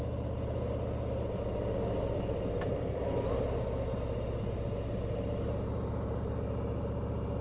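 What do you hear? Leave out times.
Harley-Davidson Street Glide CVO's V-twin engine running steadily at low revs.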